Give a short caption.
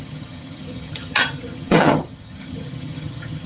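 Workbench handling noise at the transformer's wiring: light clicks.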